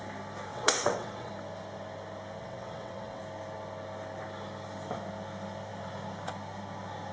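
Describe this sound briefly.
Steady low electrical hum.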